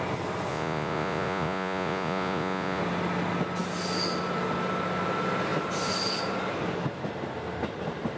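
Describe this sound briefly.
KiHa 40 diesel railcar running on the line: a steady diesel engine drone over wheel-and-rail rumble.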